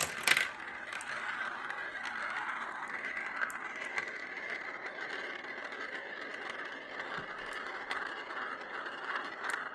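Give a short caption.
Glass marbles rolling down a plastic marble run: a steady rolling rattle that starts suddenly, broken by sharp clacks as marbles drop and knock against the plastic pieces.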